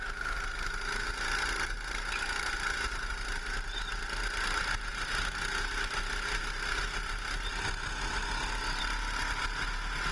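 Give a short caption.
Go-kart engine running steadily at speed through a lap, its pitch shifting slightly as the kart goes through the corners, with a strong steady low rumble underneath.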